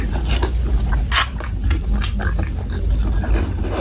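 Close-miked chewing of boneless chicken feet cooked in soy sauce with rice: wet mouth clicks and smacks in quick succession, with a sharper, louder smack near the end.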